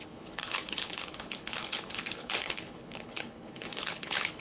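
Metallized anti-static bag crinkling and crackling in the hands as it is pulled open, in a dense run of irregular sharp crackles.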